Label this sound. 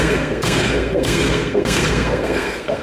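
punching bag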